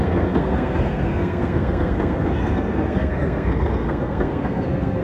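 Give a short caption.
New York City Subway train pulling into an elevated station, its wheels rumbling and clattering over the steel elevated structure. The sound builds as the train approaches and passes, and a whine falls in pitch as the train slows.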